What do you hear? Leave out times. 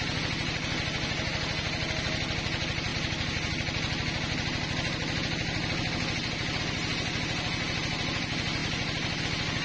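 Band sawmill running steadily as its blade saws through a pine log, a continuous machine hum under the hiss of the cut.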